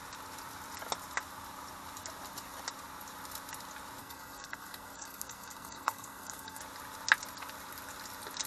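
Bacon sizzling steadily in a stainless steel frying pan over a gas burner, with a few sharp clinks of metal on the pan as the lid comes off and a fork turns the strips, the loudest about seven seconds in.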